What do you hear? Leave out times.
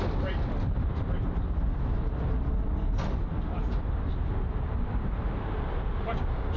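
Steady low rumble of wind on an outdoor microphone, with occasional sharp knocks of a football being kicked and faint distant calls from the players.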